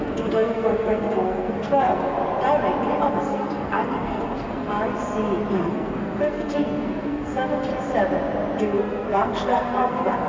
Frankfurt (Main) Hauptbahnhof, Gleis - 27. März 2020 Gleis 10 11
A train is arriving. But not very many people are leaving the train. An anouncement just stops without telling when the train to Neuwied is leaving, kind of significant for the situation. Perhaps there is no 'Abfahrt'... Later the sound for the anouncement is repeted twice, to reassure the listeners? The microphone walks back to the platform that connects all platforms. It is a little bit more busy. A lot of anouncements for other trains are made. There are a lot of suitcases, but different from the days before Corona you can count them. Another train is arriving. Some people are leaving, again a lot of trolleys. Some passengers are arguing. An anouncement anounces a train to Darmstadt, on the other track a train to Berlin is anounced by text, but the text vanishes and the train to Berlin on track 12 becomes the train to Darmstadt formerly on track 13. Nearly nobody is boarding. At least the train from Wächtersback is arriving.
Hessen, Deutschland